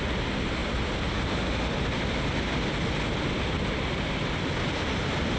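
Small lake waves breaking and washing onto a sandy beach: a steady, even rush of surf.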